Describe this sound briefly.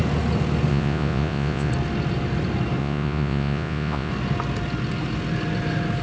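Claas Jaguar 970 forage harvester's MAN V8 engine running steadily under load while it chops sorghum, with a steady whine from the machine over the low drone and the tractor pulling the trailer running alongside.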